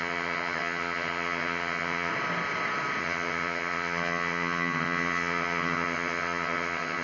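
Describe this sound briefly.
A steady, unbroken buzzing drone with several held tones, strongest in the upper-middle range, keeping an even level throughout.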